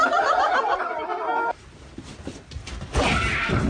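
A group of people laughing loudly in quick repeated bursts, cut off abruptly under two seconds in. About three seconds in there is a second of rough scraping noise.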